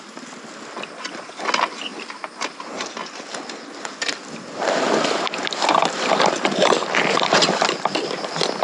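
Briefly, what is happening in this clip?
Fishing gear being handled on a concrete seawall: scattered clicks and knocks, with water splashing and dripping from a landing net lifted out of the sea.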